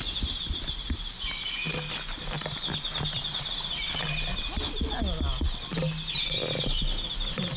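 Folding camp chair being set up by hand: the seat fabric rustling and the frame poles clicking and knocking as they are fitted into the seat, with the busiest handling about four and a half to five and a half seconds in. A steady high trill runs underneath.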